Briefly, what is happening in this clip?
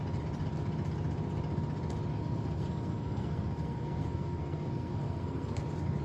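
Steady low hum of a large ship's engines and machinery, with a faint steady whine above it and a few faint clicks.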